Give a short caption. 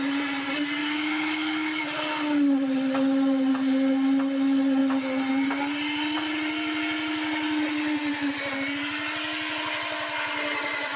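Flexible-shaft concrete poker vibrator running steadily as its needle is worked through freshly poured concrete.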